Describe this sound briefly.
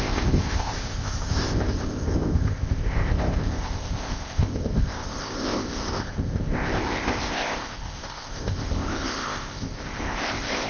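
Wind rushing over the microphone of a camera moving down a groomed ski slope, mixed with the hiss and scrape of edges sliding on hard-packed snow. The scrape swells and fades in repeated surges.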